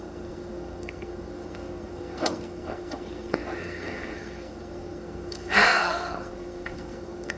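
Fork clicking and scraping against a plate as it cuts into a fudgy chocolate brownie, with faint chewing. About five and a half seconds in comes a short, loud rush of breath that fades quickly.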